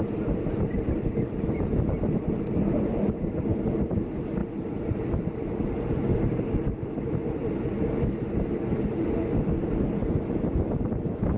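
Steady running noise of a moving passenger train heard from inside the carriage by an open window: wheels on the rails and rushing air.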